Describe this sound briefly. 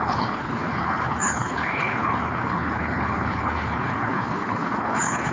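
Outdoor ambience.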